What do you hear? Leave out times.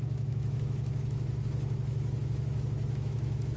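Engine of a loaded truck running steadily inside the cab at highway speed: a loud, even low hum.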